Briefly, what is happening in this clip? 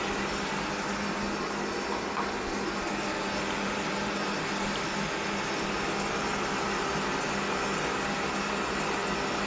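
Steady whir of a kitchen appliance's motor or fan.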